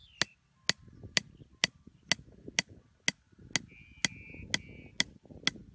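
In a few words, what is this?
hatchet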